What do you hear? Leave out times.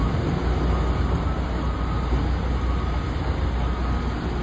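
Caterpillar high-reach demolition excavator's diesel engine running steadily under load as the arm works, a constant low rumble.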